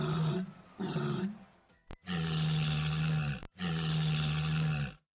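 Walruses bellowing: a few short calls about a second apart, then two long calls held at a steady pitch.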